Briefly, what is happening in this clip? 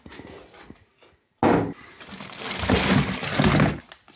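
Irregular thunks, knocks and rustling from objects being handled and put down, about a dozen separate bursts with short quiet gaps between them.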